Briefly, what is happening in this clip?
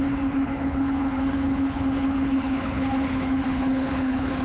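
Union Pacific GE diesel locomotives (an ET44AH and an ES44AC) leading a train toward the listener.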